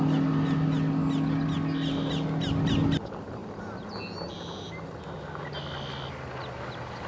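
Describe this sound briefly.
Steady distant drone of a 250 hp Yamaha V Max four-stroke outboard running at speed.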